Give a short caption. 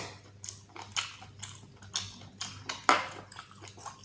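A man chewing and smacking his lips while eating mutton curry and rice by hand.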